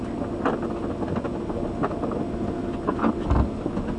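Scattered faint clicks and knocks of hard plastic being handled and pried: the clip-on plastic back cover of an LED TV being levered off by hand, with one dull thud about three and a half seconds in.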